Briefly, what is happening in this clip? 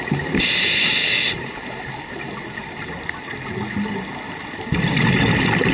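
A scuba diver breathing through a regulator underwater in a slow, regular cycle.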